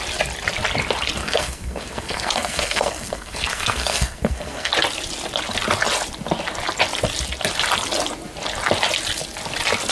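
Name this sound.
meat mixing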